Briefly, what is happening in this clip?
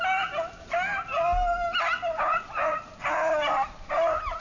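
Pack of beagles baying in overlapping bawls and yelps while running a cottontail rabbit's trail, the cry loud and close.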